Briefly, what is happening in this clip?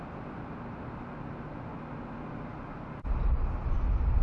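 NSW TrainLink Endeavour diesel railcar set running its engines as it pulls away along the platform, the sound slowly fading.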